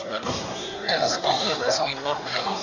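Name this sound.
basketball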